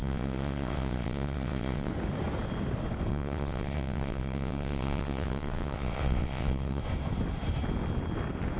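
Airbus A320 jet engines running at taxi power as the airliner rolls past, a steady rumble with a faint high whine. Wind buffets the microphone.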